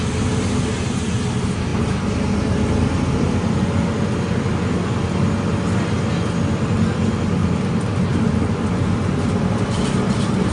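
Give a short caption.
Inside a city bus: the engine and drivetrain running under a steady rumble of road noise and rattle.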